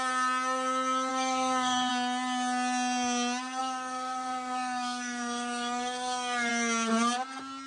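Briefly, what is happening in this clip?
Oscillating multi-tool cutting through PVC drain pipe.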